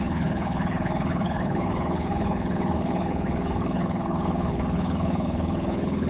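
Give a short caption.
Motorised outrigger boat (bangka) engine running steadily at an even pitch.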